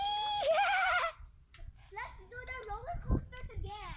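A girl's long, high cry held for about a second, wavering at the end, followed by faint broken chatter and a single low thump near the end.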